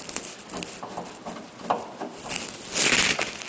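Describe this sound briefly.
Screwdriver turning a wall receptacle's mounting screws into the electrical box, with irregular scraping and clicks from the tool, the receptacle and gloved hands.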